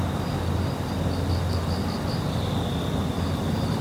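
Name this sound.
insect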